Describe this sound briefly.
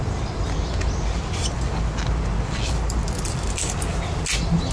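Diagonal cutters snipping and prying at the plastic sleeve and small circuit boards on used supercapacitors.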